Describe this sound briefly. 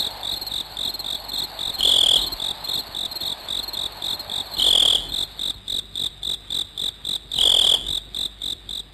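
Insects chirping steadily in a high pulsing trill.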